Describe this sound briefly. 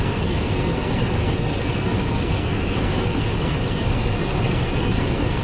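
Helicopter in flight heard from inside the cabin: a steady rotor and turbine drone with a thin, steady whine over it.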